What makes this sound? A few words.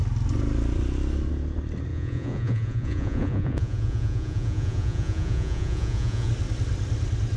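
motorcycle engine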